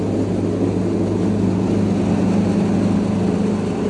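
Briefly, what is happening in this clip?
Tractor engines running steadily under load as they drive straw reaper machines that chop wheat stubble into straw and blow it into trolleys.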